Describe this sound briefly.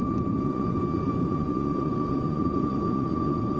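Cabin noise of a Sukhoi Superjet 100 at takeoff power, heard from a seat over the wing.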